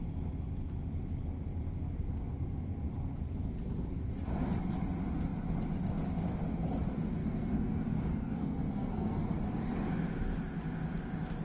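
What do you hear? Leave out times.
CAF-built Tung Chung Line electric train running, heard from inside the passenger car as a steady low rumble.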